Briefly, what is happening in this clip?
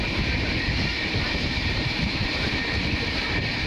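Passenger train running: a loud, steady rumble and rush of noise with a thin high whine over it.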